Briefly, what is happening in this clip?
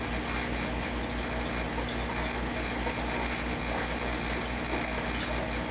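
Reef aquarium equipment running: a low steady hum under a faint, constant fine crackle of circulating water.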